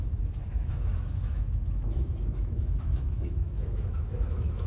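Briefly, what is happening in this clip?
Freight train's gondola cars rolling past close by: a steady low rumble of steel wheels on the rails, with irregular knocks and rattles from the cars.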